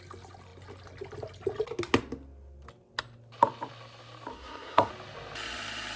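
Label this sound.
water tap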